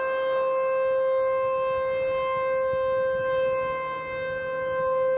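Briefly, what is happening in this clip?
ASC T-128 rotating electromechanical warning siren sounding a steady single-tone alert signal, its head turning on the pole.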